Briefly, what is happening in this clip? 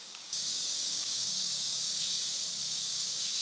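Steady high-pitched hiss of insects in a summer vegetable garden.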